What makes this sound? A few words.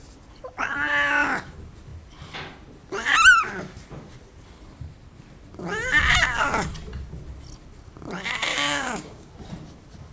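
cat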